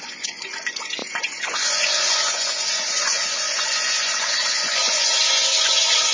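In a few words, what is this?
running water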